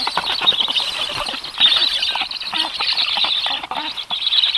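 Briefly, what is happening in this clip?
Black stork nestlings giving continuous food-begging calls, a dense, rapidly pulsed sound.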